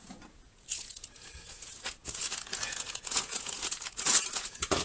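Packaging crinkling and being torn open by hand, starting about a second in and growing busier and louder toward the end.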